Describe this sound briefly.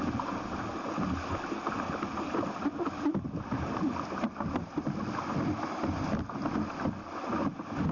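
Loud rushing whitewater of a small stream rapid heard close up from a kayak, with constant splashing and irregular knocks of water against the boat and paddle.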